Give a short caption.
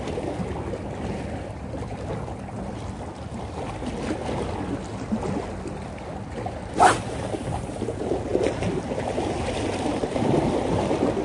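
Small waves washing and lapping against breakwater rocks, a steady wash of water throughout.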